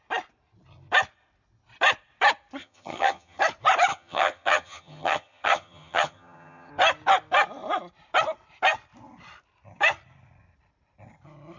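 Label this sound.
dog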